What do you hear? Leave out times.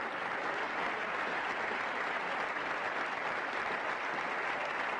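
Steady, dense applause from an audience, an even clatter of many hands clapping without pause.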